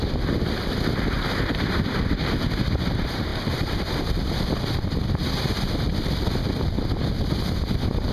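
Steady wind buffeting and rumbling on the microphone aboard a sailing yacht under way, with water rushing along the hull.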